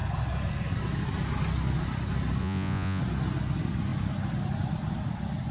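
Steady low rumble with an even hiss above it.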